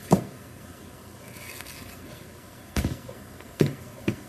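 Metal clicks and light knocks of an aluminium pistol mock-up built on Gevarm .22 parts being field-stripped by hand: two sharp clicks near the start, a brief faint scrape about halfway through, then a quick run of four clicks near the end.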